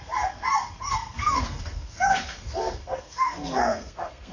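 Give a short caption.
Very young flat-coated retriever puppies play-fighting and mouthing each other, giving a near-continuous run of short, high whines and yips that rise and fall in pitch.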